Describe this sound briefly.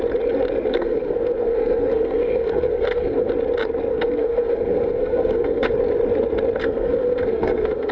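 Steady wind rush on the microphone and tyre rumble from a bicycle riding a paved bike path, with small rattles and knocks from the bike.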